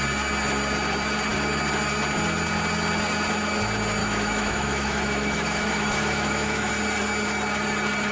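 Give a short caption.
Electric stand mixer running steadily at speed, its beater turning in a stainless-steel bowl as it mixes in sugar.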